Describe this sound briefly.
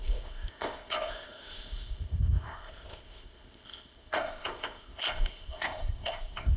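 Metal tools and hydraulic hose fittings clinking and knocking while being handled.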